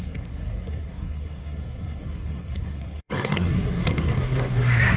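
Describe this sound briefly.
A low, steady motor-like rumble.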